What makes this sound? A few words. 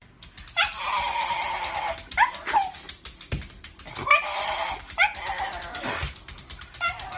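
dog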